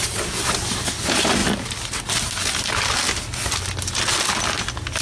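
A folded white garment bag being handled and unfolded, its thin material rustling in irregular bursts, loudest about one and a half seconds in.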